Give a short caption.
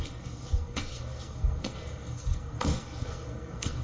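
Sticky yeast bread dough being kneaded by hand on a countertop, about six minutes into kneading and still tacky: soft, irregular slaps and sticky smacks as it is pressed and pulled from the surface.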